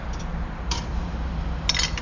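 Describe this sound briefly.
Steel clutch plates and friction discs clinking as they are set one at a time into the overdrive clutch pack of a Chrysler 62TE transmission's input drum: a string of scattered light metal clicks over a steady low hum.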